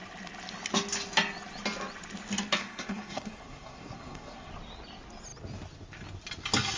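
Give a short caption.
Steady rush of running water.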